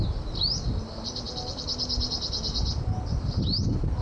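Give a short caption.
A sunbird calling over and over.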